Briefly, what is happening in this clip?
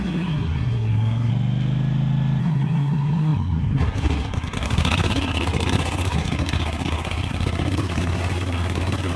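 Boat motor running under way.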